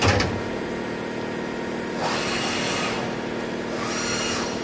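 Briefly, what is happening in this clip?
Deckel Maho DMU 80 T five-axis machining center running with a steady hum.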